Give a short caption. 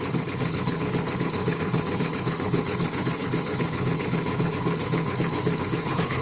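Portable computerized embroidery machine stitching rapidly with a steady motor whine, its needle bar hammering at an even fast rhythm as it sews lettering.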